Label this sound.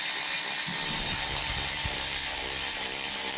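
power tool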